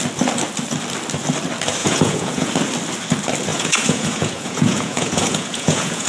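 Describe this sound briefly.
A horse's hoofbeats on soft dirt arena footing as it canters on the lunge line, faint and irregular.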